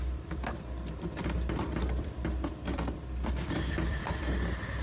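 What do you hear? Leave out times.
Scattered clicks and clatter of pliers and plastic irrigation fittings being handled and clamped, over a steady low engine rumble from a running motor nearby.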